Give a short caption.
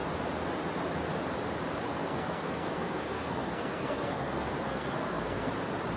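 Rushing water making a steady, even roar with no breaks or changes.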